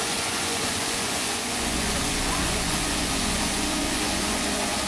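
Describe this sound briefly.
Steady rush of a pond's fountain and small waterfall splashing, with faint voices in the background.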